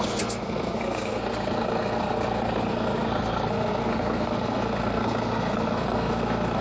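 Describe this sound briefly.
Drum wood chipper running with a steady machinery drone. Several bursts of louder, noisy crunching come through as wood waste is fed into the drum and chipped.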